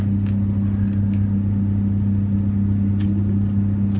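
A steady low electrical hum, with a few faint small clicks and crackles of a quail eggshell being cracked open and picked apart by fingers.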